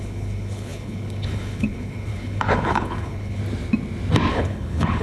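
Small kitchen knife peeling and chopping kiwi, then a few sharp clicks of the blade knocking on a plate and plastic cutting board as the chopped kiwi is scraped onto the plate. A steady low hum runs underneath.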